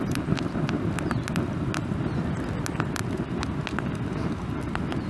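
Wood campfire crackling: irregular sharp pops and snaps over a low, steady rumble.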